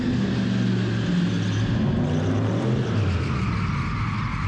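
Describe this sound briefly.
V8 drift car being driven hard, its engine pitch rising and falling over and over as the throttle is worked.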